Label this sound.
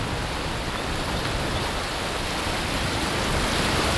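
river rapids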